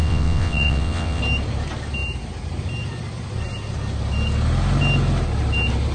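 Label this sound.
construction machinery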